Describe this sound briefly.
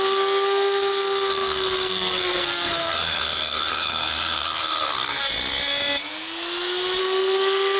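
Dremel rotary tool with a thin cutting disc, cutting through model railway rails at a baseboard join. The motor spins up with a rising whine.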